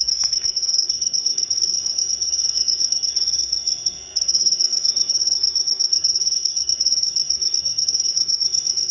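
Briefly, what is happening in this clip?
Crickets chirping in a steady, fast, high-pitched trill.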